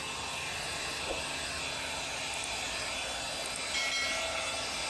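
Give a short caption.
Alloyman 20V cordless mini leaf blower running steadily: a continuous rush of air with a faint motor whine.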